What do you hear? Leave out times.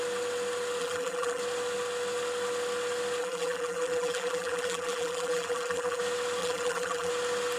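Milling machine spindle running with a steady whine while a small end mill cuts screwdriver slots in brass rings held in a vise.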